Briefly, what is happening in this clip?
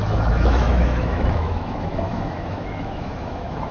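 A car driving past close by on a cobbled street.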